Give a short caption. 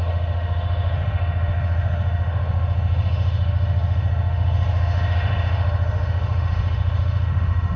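TasRail DQ-class diesel locomotive running as it approaches, a steady low engine drone.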